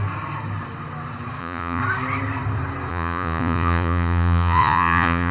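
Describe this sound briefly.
Race car's engine running, heard from inside the cabin.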